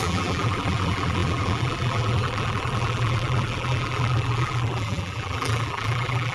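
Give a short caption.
Mahindra 575 DI tractor's diesel engine running steadily under load as its hydraulics tip the loaded trolley.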